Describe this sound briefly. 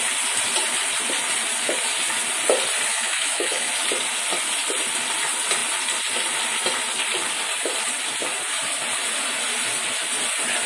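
Marinated chicken sizzling as it hits hot oil and fried onions in a steel pot.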